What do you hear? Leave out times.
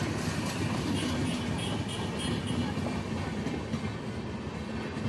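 Passenger coaches of an Indian Railways express train rolling past close by: a steady rumble of wheels on rails with clickety-clack over the rail joints.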